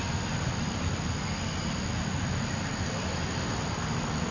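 Steady outdoor background noise: a low rumble under a constant high-pitched insect drone, with no distinct events.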